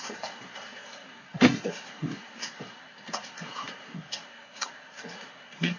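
Entlebucher Mountain Dog puppies' claws clicking and pattering irregularly on a hard floor as they move about and scuffle, with a few soft thuds, the loudest about one and a half seconds in and another near the end.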